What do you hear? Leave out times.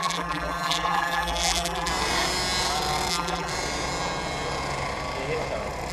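Motorcycle engine idling steadily.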